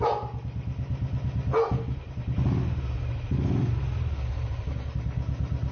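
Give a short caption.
Royal Enfield Bullet's single-cylinder engine idling steadily through a wild boar aftermarket silencer, a deep, heavy exhaust throb. A dog barks at it repeatedly, in short single barks spread over the whole stretch.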